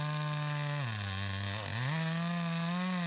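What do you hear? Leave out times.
Chainsaw cutting into a stump, its engine surging up and falling back again and again as it bites into the wood.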